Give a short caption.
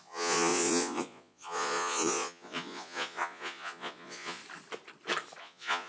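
Close-miked eating of soup-soaked rice and kimchi: wet chewing and mouth clicks come thick and irregular throughout.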